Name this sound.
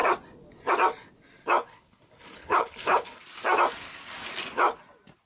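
dog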